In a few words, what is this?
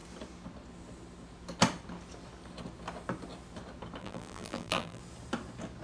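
hand tool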